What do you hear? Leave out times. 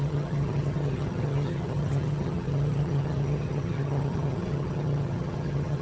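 Cabin of a 2009 NABI 416.15 transit bus, heard from near the back: the diesel engine's steady low drone, with light rattles from the interior. For most of it the bus is stopped at a red light, so the engine is idling.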